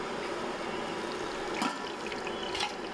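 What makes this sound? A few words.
ambient noise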